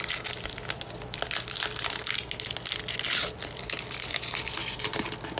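Foil wrapper of a Pokémon TCG booster pack crinkling and crackling as it is handled and torn open at the top: a dense run of sharp crackles, thickest in the middle.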